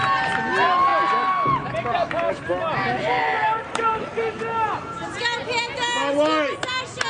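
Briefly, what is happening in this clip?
Voices around a soccer field: spectators and players calling out and chatting, no words clear.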